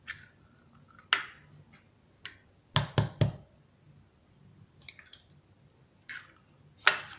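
Two eggs being cracked into an amber glass bowl: a series of sharp taps of eggshell against the bowl. Three quick knocks come about two and a half seconds in, and the loudest crack comes near the end.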